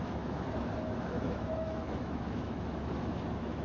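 Talbot railcar T44 running slowly over station tracks, heard from inside its cab: a steady engine and running-gear noise with wheels rolling on the rails.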